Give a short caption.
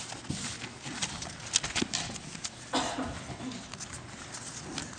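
Scattered light taps, clicks and paper rustles from pages and a book handled at a lectern microphone, a few taps louder than the rest.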